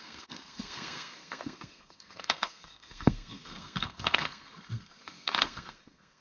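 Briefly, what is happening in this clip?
Irregular scraping, rustling and sharp clicks of hands at work on a steel roof panel: a wooden folding rule and a marker pen handled and set against the metal, with sleeve rustle.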